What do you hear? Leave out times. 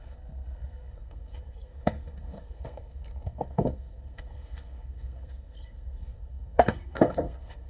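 Axe blows on firewood: several sharp wooden knocks at uneven intervals.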